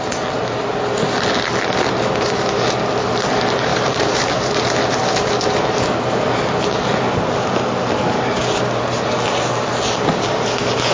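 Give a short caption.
Thin disposable exam gloves being pulled onto the hands, with many small crackles and rubbing sounds, over a steady background hum.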